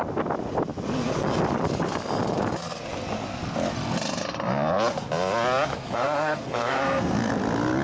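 Motocross bike engines revving hard as the bikes ride up a dirt hill, their pitch wobbling rapidly up and down, then rising near the end as one accelerates.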